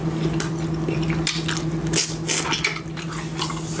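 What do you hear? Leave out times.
Close-up wet chewing and mouth sounds of a person biting and tearing into sauced chicken on the bone, with irregular smacks and crackles.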